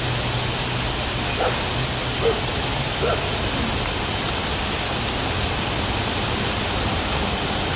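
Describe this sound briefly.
Steady ambient noise: a continuous high-pitched chirring that breaks off briefly a few times, over a faint low hum.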